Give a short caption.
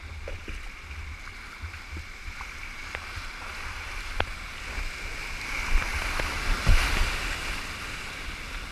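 Kayak paddle blades splashing into a river, with scattered knocks and low thumps against the camera.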